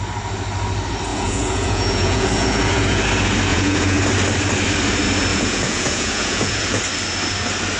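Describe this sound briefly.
Pakistan Railways HGMU-30 diesel-electric locomotive running as it draws close and passes.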